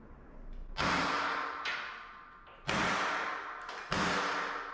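Rossi Vesta .50 CO2 pistol firing three .50-calibre rubber balls, about a second in, near the middle and a second later. Each shot is a sharp report with a long echoing tail.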